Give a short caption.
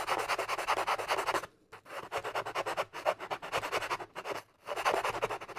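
Small hand file rasping back and forth in a hole in extruded polystyrene foam (Styrodur), enlarging the hole. The quick scratchy strokes come in three bouts with short pauses between.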